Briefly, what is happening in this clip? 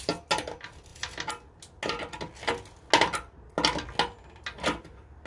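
Irregular metallic clicks and clanks, about a dozen, as pliers work the screw holding a new stainless burner tube in a Weber Q 320 gas grill's cookbox, tightening it.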